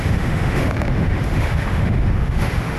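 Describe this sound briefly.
Wind buffeting the microphone in a steady low rumble over the rush and splash of choppy sea water along the hull of a small sailboat under way at speed.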